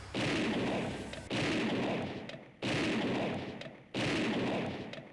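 Four loud, sudden booms about a second or so apart, each dying away slowly, before the sound cuts off abruptly near the end.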